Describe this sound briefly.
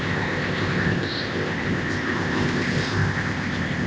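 Steady motor-vehicle traffic noise, engines and road rumble running continuously.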